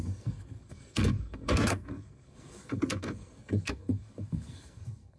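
Plastic dog travel kennel being closed: its grated plastic door is swung shut and latched, with a string of hollow plastic clacks and rattles. The loudest two come a little after one second and just under two seconds in. The sound stops abruptly just before the end.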